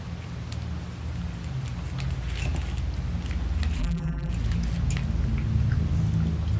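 Boston terrier puppies eating dry kibble from a metal pan: many small crunches and crisp clicks, over a low steady hum.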